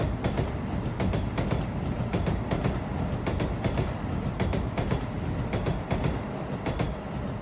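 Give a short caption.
Keisei electric commuter trains at a station platform.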